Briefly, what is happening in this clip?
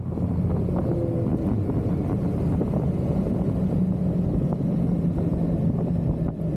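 Kawasaki Versys 1000's inline-four engine running at road speed, a steady drone mixed with wind and road rush.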